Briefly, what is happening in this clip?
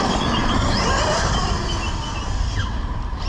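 Large electric Arrma RC car's brushless motor whining up and down in pitch several times as it is throttled on and off, with wind rumbling on the microphone.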